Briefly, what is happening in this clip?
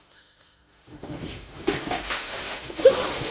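A woman crying quietly.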